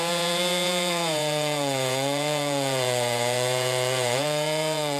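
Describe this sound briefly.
Chinese-made 54 mm chainsaw revved up and down in quick throttle blips.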